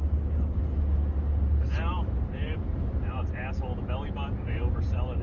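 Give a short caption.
Steady low road and tyre rumble inside a Toyota Prius cabin at highway speed, around 80 mph.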